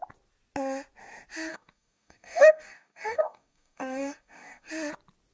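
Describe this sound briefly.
Baby feeding from a bottle.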